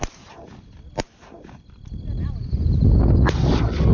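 Shotguns firing at a flock of teal: two sharp shots about a second apart near the start, and a third near the end. A low rumbling noise builds up from about halfway through.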